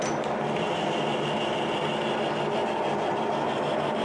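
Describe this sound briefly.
Metal lathe running with a steady motor and gearbox hum.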